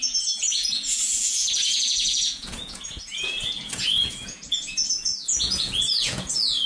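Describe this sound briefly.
A roomful of caged finches (colour canaries, European goldfinches and Magellanic siskins) chirping and singing over one another without pause, with many quick rising-and-falling calls and fast buzzy trills.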